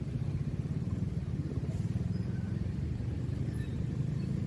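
Motorcycle engine running in slow, jammed traffic, heard as a steady low rumble through a chest-mounted phone's built-in microphone.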